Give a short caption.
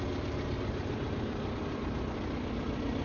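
Scania P230 truck's diesel engine idling steadily.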